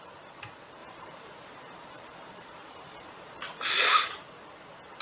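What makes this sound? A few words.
mouse click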